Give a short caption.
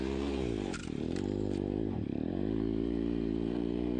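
Pit bike's single-cylinder four-stroke engine revving up and dropping back over and over as it is ridden through deep snow.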